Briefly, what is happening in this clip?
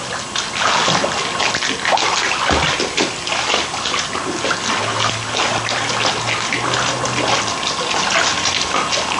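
Swimming-pool water splashing and sloshing as swimmers move through it.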